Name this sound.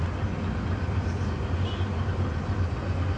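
machine hum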